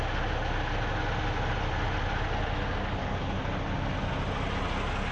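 Semi truck's diesel engine running, a steady low drone with even engine noise throughout.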